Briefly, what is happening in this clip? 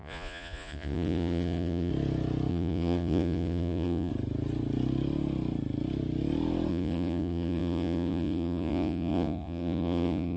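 Enduro dirt bike engine running under throttle on a trail ride.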